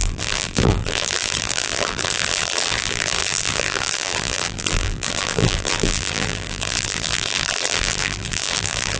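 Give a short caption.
Foil sports-card pack wrappers crinkling and tearing as they are ripped open and handled, in irregular flurries.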